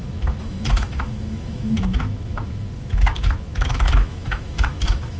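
Typing on a computer keyboard: irregular keystroke clicks in short flurries separated by brief pauses.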